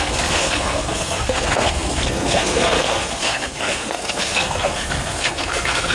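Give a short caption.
African elephants drinking and wading at a waterhole.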